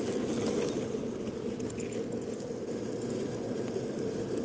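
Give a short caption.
Longboard wheels rolling fast over asphalt.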